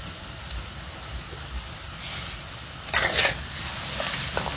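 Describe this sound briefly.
Sliced onions, garlic and red chillies sizzling in oil in a metal wok.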